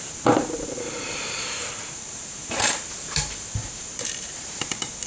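A few faint, scattered clicks and taps of small lock parts being handled: a disassembled lock cylinder core and its pins, with tweezers picking pins from a plastic pin tray.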